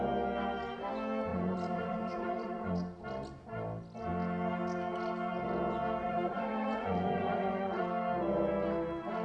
Funeral at Krásná Hora - Brass band during the funeral ceremony
Before the funeral procession departed from the church to the graveyard the brass band plays several songs.
Krásná Hora, Czech Republic, 19 August 2013, 12:39